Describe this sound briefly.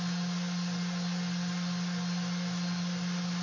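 Stand mixer with a wire whisk whipping a thick cream-cheese and powdered-sugar cream.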